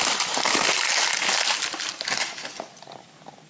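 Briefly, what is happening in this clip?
Foil wrapper of a Kinder Maxi chocolate egg being peeled and crumpled.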